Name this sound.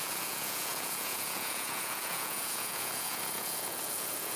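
model jet engine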